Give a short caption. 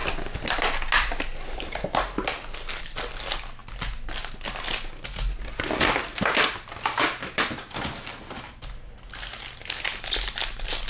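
Crinkling and crackling of packaging and foil trading-card packs as a Panini Prestige football box is opened and its packs are handled and torn open.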